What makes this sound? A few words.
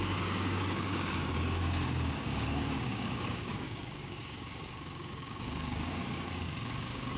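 truck engine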